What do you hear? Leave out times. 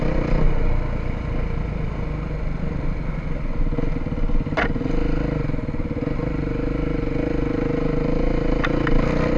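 Beta 350 enduro dirt bike engine running at low, steady speed while riding a rough trail, with a few sharp knocks from the bike over the ground.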